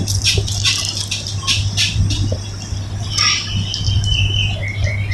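Metal costume earrings clinking and jingling against each other, with a cardboard board rustling as they are handled: a run of light, irregular clicks and ticks.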